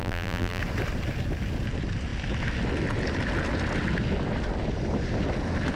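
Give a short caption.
Mountain bike ridden over a dirt and gravel track.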